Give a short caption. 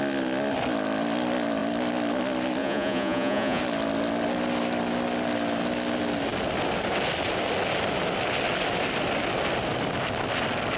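Off-road motorcycle engine running hard under load.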